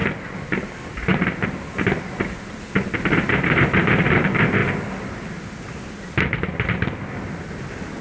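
Aerial fireworks shells bursting in rapid, dense crackling pops. A long run of crackles fills the first half, and a shorter flurry comes about six seconds in.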